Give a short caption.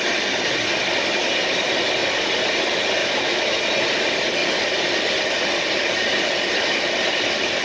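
Passenger train running steadily at speed, heard from inside its rear coach: an even rumble of wheels on rail with a steady high whine over it.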